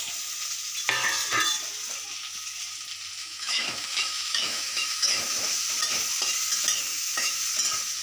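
Chopped okra sizzling in a hot aluminium wok, with a short clatter about a second in and, from about three seconds in, a spatula scraping and stirring through it in repeated strokes.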